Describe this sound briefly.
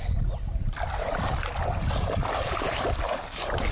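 Feet wading and splashing through shallow water in a flooded rice paddy, in irregular steps, with wind rumbling on the microphone.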